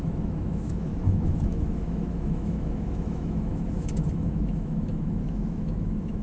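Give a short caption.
Road and engine noise inside a moving car's cabin.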